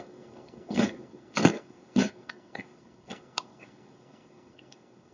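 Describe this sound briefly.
A crisp-crusted homemade ladyfinger cookie being bitten and crunched: a short crackle.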